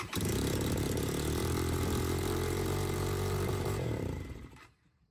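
XPro Templar X 250cc dirt bike engine being cranked and catching on a cold start with a newly fitted 30mm NIBBI carburetor, then running steadily at a high idle, "a little RPM-y", which the owner puts down to a throttle cable set too tight. The engine sound drops away near the end.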